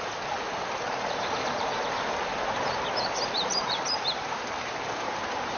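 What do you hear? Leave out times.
Small garden-fountain waterfall pouring over rocks into a pond, a steady splashing rush.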